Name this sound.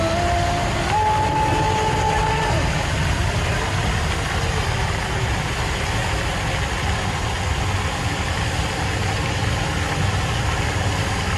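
RC boat motor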